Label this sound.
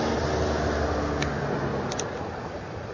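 vehicle engine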